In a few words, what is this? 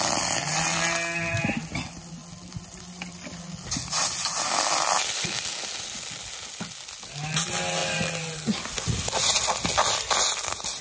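frying batter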